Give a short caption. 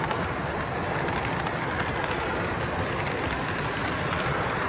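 O-gauge model freight train cars rolling past on three-rail track: a steady rumble and clatter of the wheels.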